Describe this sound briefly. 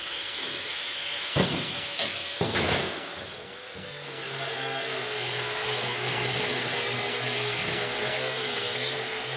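Corded angle grinder with a wire wheel scrubbing rust and dirt off steel corn head parts, a steady motor whine over a rasping scrub.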